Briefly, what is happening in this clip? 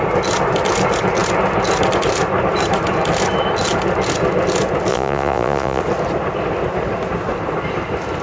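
Distant steam locomotive hauling its train up the valley.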